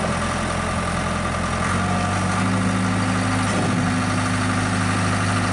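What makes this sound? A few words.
skid steer engine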